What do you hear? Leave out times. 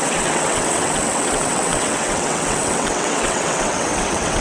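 Steady rush of a fast-flowing mountain river's riffle.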